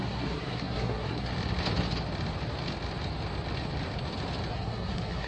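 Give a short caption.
Early-bay VW T2 campervan's air-cooled flat-four engine running steadily under way, heard from inside the cabin with road noise and a few small rattles.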